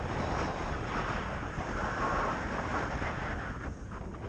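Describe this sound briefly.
Wind buffeting the microphone of a camera moving fast downhill, a steady low rumble, with the hiss of edges sliding over packed groomed snow that swells and fades with the turns.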